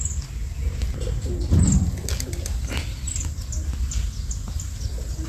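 Birds calling outdoors: short high chirps every second or so, over a steady low rumble, with a brief low thump about two seconds in.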